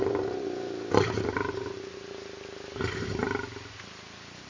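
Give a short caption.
African lion roaring.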